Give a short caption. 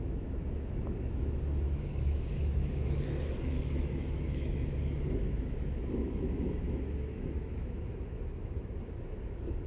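Steady drone of motor vehicles running at and around a gas station, with low engine hum and road noise throughout.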